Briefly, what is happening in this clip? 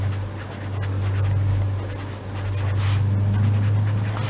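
Fine felt-tip pen writing on paper: faint scratching strokes in three short runs, over a steady low hum.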